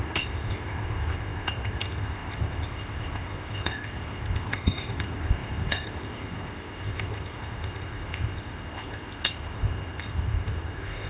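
Metal fork and spoon clinking and scraping against a ceramic plate as instant noodles are twirled and lifted, a dozen or so light, scattered clinks with a short ring, over a low steady hum.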